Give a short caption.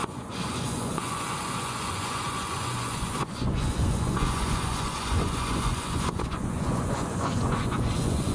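Handheld plasma cutter cutting through steel rake tines: a loud, steady hissing rush, broken by brief pauses between cuts several times.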